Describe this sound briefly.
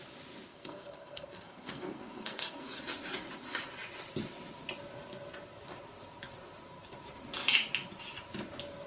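Sheet of origami paper being folded by hand.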